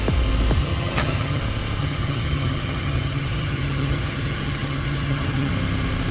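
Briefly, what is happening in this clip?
Motorcycle riding at a steady cruise, its engine running under a constant rush of wind noise from the onboard camera.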